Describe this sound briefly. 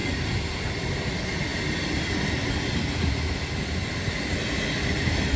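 A long passenger train of Trenitalia coaches passing close by through the station at speed.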